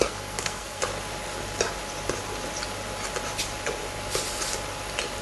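Soft, irregular clicks and taps, a few a second, from a person signing in sign language, over a steady faint electrical hum.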